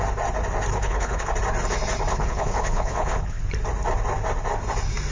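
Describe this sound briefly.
Faber-Castell Pitt pastel pencil scratching on paper in quick, short strokes while an area is filled in with gray.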